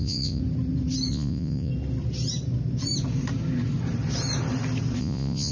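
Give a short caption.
A small bird chirping repeatedly.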